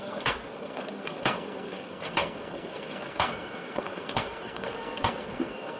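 Hand tool driving a bamboo stake into the ground to brace a young palm, with about seven sharp knocks roughly a second apart.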